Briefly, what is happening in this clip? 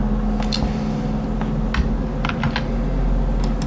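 Computer keyboard keys and mouse buttons clicking irregularly, in single taps and short pairs, while shortcuts are pressed and vertices are picked in a 3D modelling program. A steady low electrical hum runs underneath.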